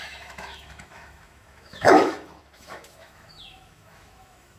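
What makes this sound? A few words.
dog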